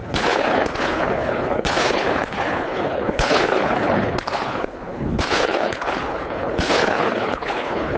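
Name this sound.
fireworks cake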